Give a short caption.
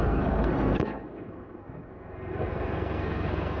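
A vehicle engine idles with a steady low rumble.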